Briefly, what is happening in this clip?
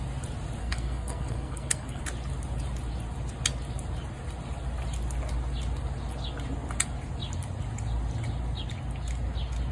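A cat eating wet food from a plate.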